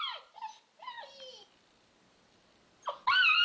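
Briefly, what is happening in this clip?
Alaskan malamute puppy howling and 'talking' in high, wavering calls.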